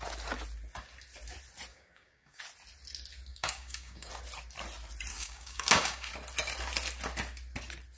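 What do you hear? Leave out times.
Scattered clicks, scrapes and rustling of hands handling brake pads and their packaging, over a low steady hum.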